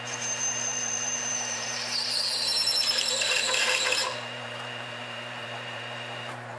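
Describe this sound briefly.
Metal lathe running in reverse at 320 RPM with an inverted half-inch-wide high-speed-steel form tool plunging into 316 stainless steel.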